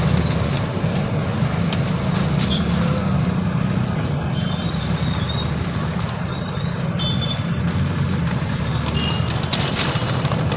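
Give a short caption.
Mixed road traffic of motorcycles, cars and an e-rickshaw crossing the tracks, engines running steadily.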